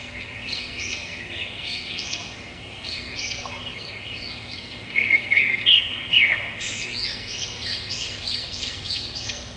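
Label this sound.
bird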